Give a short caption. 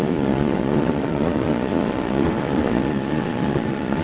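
Onboard sound of a HobbyKing Bix3 foam RC plane in low flight: rushing airflow on the camera microphone, with the nearly steady whine of its electric motor and propeller.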